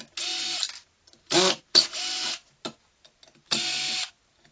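Cordless drill-driver backing out the screws that hold a Vaillant Ecotec's plate-to-plate heat exchanger onto its hydro block. It runs in three short half-second bursts, each a steady motor whine that starts and stops sharply, with a brief louder sound between the first two.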